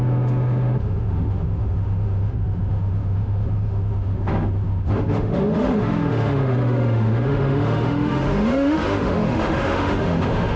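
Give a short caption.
LS3 V8 in a Nissan S14 drift car revving up and falling back again and again through a drift run, heard from inside the cabin.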